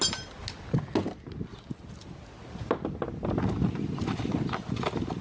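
Metal car parts and tools being handled in an engine bay: a few sharp metallic clinks and knocks, then a stretch of rustling and scraping with small clicks in the second half.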